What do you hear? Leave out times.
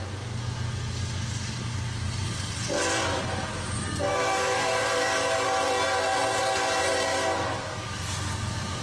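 CSX freight train going by.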